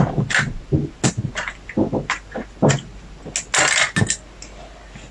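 Plastic Lego pieces clicking and knocking as a built Lego model is handled, with a louder rattling clatter about four seconds in.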